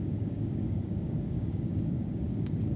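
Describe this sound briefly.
Loud, steady low rumble of an airliner's jet engines and rushing air, heard inside the passenger cabin during the climb after takeoff.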